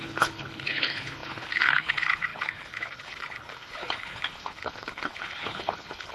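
Scattered clicks and snaps from a campfire of burning sticks in a metal fire ring as more sticks are laid on it, with a brief animal call about two seconds in.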